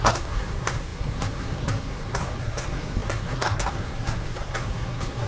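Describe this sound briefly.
Irregular sharp clicks and soft taps from juggling while turning a Gigaminx puzzle: balls landing in the hands and the puzzle's plastic layers clicking and rattling as they are turned. A steady low hum runs underneath.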